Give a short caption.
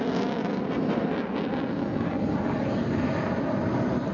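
A MiG-29A fighter's twin Klimov RD-33 turbofans running loud and continuous as the jet manoeuvres overhead.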